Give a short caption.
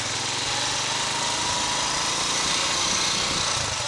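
Motorbike engine running steadily at low speed, with a steady hiss over it.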